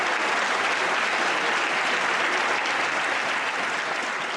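Audience applauding, a dense, steady clapping that starts to die down near the end.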